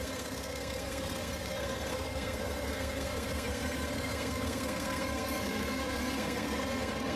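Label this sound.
model locomotive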